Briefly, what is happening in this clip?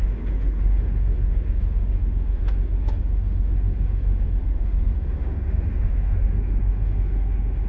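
CLAAS LEXION combine harvester running under load while harvesting grain, heard from inside the cab: a steady, deep mechanical rumble of engine and threshing machinery.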